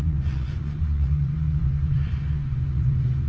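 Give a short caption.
Steady low mechanical hum.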